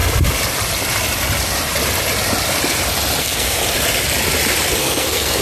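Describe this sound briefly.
Steady trickle of water running over stones in a shallow, rock-lined stream, fed by a small rock waterfall.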